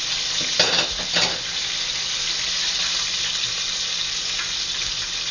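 Flour-coated buttermilk chicken deep-frying in a pot of hot oil, a steady sizzle, with two brief louder sounds about half a second in as pieces are moved in the pot with tongs.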